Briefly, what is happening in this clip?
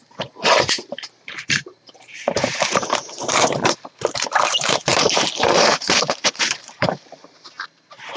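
A sealed retail box being opened by hand: its plastic wrapping crinkles and the cardboard scrapes and rustles. There are a few short rustles early on.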